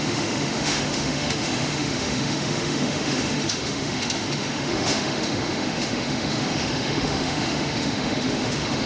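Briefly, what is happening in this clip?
Steady, loud industrial din of a steel melt shop while an induction furnace taps molten steel into a ladle.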